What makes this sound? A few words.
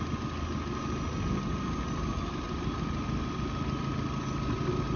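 car engine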